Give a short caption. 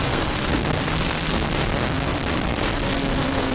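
Zabo 250 quadcopter's motors and 5x4 carbon fibre propellers buzzing, the pitch wavering up and down with the throttle, under a loud, steady hiss.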